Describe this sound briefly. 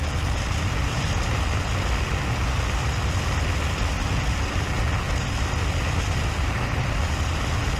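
Motorcycle cruising at highway speed, wind rushing loudly over the microphone with the engine running underneath.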